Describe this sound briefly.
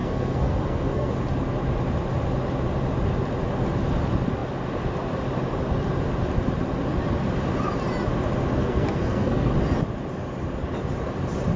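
Car ferry's engines running steadily with a low hum as it comes in to berth.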